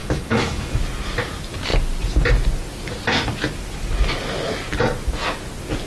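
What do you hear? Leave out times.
Hands rolling and pressing a small white ball on a wooden tabletop: irregular knocks and rubbing.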